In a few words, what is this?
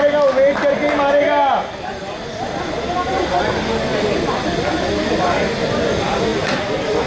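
cricket players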